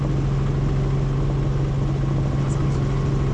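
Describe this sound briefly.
Helicopter in flight: a loud, steady drone of engine and rotor with a strong low hum that holds unchanged throughout.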